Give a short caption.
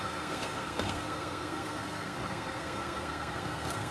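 Induction cooktop running under a stainless steel pot, a steady electric hum with a whine and fan noise. A few light taps and clicks sound over it as mugwort goes into the pot and a wooden spoon stirs it.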